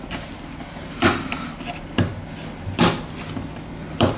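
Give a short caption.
Irregular small clicks and taps of parts being handled and pressed into a Sony Xperia M2 smartphone's frame as its motherboard and cable connectors are refitted.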